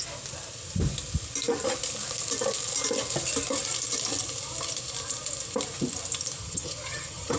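Chopped garlic frying in hot cooking oil in a pot, with a steady sizzle. A utensil stirs it, scraping and knocking against the pot many times from about one and a half seconds in, after a low bump just after half a second in.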